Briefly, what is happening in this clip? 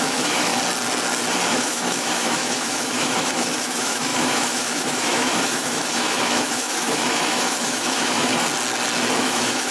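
Stick welding with nickel rod on cast iron: a steady crackling hiss from the arc, mixed with the hiss of a heating torch's flame held on the part to keep it from cooling and cracking.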